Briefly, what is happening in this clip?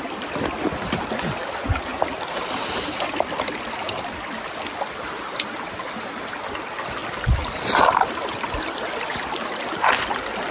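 Shallow creek running steadily over stones, with a few short sharp sounds on top.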